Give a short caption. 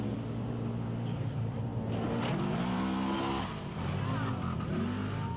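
Side-by-side UTV engines, a CFMOTO ZForce 950 Sport and a Polaris RZR, revving hard as they race. The pitch climbs and drops again and again as the drivers accelerate and back off over the jumps.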